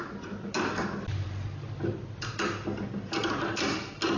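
Open-end spanner turning steel nuts down on long M8 bolts to compress a spring-loaded cylinder flange, with irregular metallic clicks and clinks of the spanner on the nuts.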